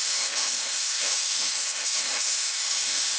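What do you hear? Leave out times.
Harris 43-2 oxy-acetylene torch cutting metal: a steady, loud hiss of the gas jet and flame, with light irregular crackles as sparks and molten slag blow off the work.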